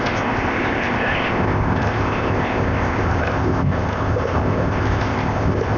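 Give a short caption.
A pigeon cooing over a steady rushing outdoor noise.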